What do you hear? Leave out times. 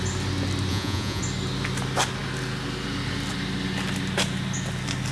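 A steady low machine hum.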